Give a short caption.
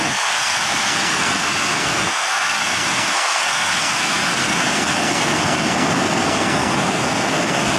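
A wide waterfall's steady, loud rush of falling water.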